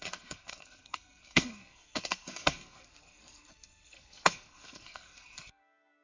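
Billhook blades chopping into the fibrous leaf bases of a palmyra palm trunk to strip it down to the tender heart: a run of sharp chops, the heaviest five between about one and a half and four and a half seconds in, with lighter knocks in between. The sound cuts off suddenly shortly before the end.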